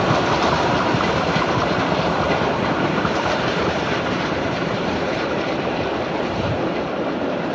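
Two-cylinder class 52 steam locomotive working hard with a freight train, its exhaust beats and the rolling of the wagons fading steadily as the train pulls away.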